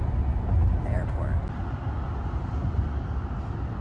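Steady low rumble of a car driving at highway speed, heard from inside the cabin: tyre and engine noise.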